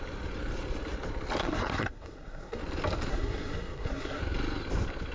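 Hero Xpulse 200 4V's single-cylinder engine running as the motorcycle is ridden off-road.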